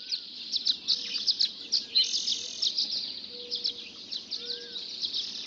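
Dawn chorus: many songbirds singing at once, a dense, continuous tangle of high chirps and trills, with a few lower rising-and-falling whistled notes.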